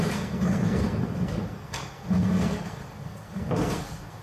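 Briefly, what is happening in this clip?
A run of irregular scraping, sliding noises.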